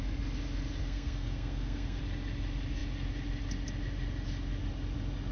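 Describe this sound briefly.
3.0-litre turbocharged V6 of an Audi A8 L idling steadily, with a few faint high clicks.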